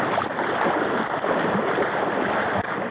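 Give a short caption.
Continuous sloshing and splashing of water from wading through a shallow flooded marsh, with dogs splashing through the water.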